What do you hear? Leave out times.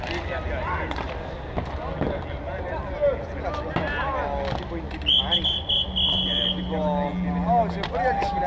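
Bike polo play on an outdoor hardcourt: players shouting and calling over a steady low rumble, with several sharp knocks of mallets striking the ball.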